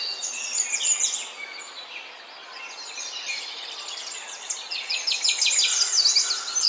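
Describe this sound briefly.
Small birds chirping and trilling in a steady chorus of quick, stuttering calls.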